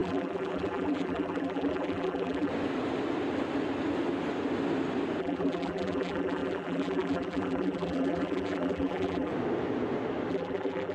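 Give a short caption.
Freight train wagons rolling past.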